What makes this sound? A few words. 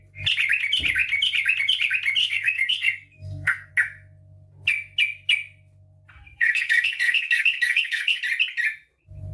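bulbul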